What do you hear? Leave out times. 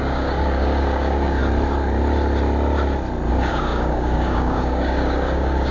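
A motor vehicle's engine runs steadily while driving, its note drifting slightly up and down, over a steady deep rumble.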